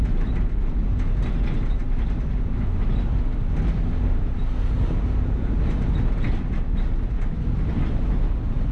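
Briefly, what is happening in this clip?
Bus on the move, heard from the driver's seat inside: a steady low engine and road rumble with scattered light rattles and clicks from the body.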